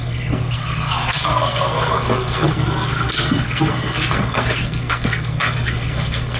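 Scattered light clinks and knocks of kitchen work, with a faint wet, dripping quality, over a steady low hum.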